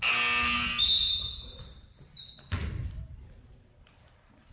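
Basketball game on a hardwood gym floor: sneakers squeaking in short, high chirps, the ball bouncing, and players' voices. Near the start a loud, steady pitched sound is held for most of a second.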